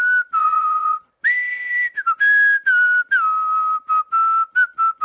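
A whistled tune: two phrases, each opening on a high held note and then stepping and sliding down through shorter notes, with a brief pause between the phrases about a second in.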